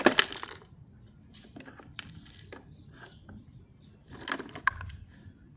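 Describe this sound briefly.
Hard plastic of toy garbage trucks clattering and rattling as they are handled, in a few short bursts.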